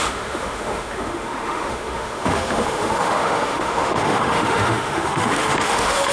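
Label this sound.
model train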